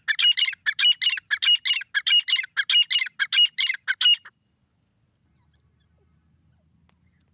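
Grey francolin (teetar) calling: a fast run of loud, harsh, high notes, about three a second, that stops abruptly about four seconds in. A faint low rumble follows.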